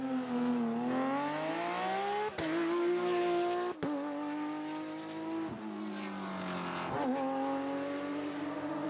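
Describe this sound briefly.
Porsche 997 GT3 rally car's 3.6-litre flat-six at full throttle, its pitch climbing steeply through each gear of the sequential box and dropping back on the downshifts, again and again.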